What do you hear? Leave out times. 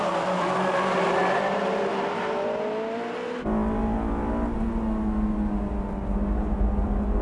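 Honda S2000 Type-S F22C inline-four engines running at high revs as the cars pass on a race circuit, the note rising slowly in pitch.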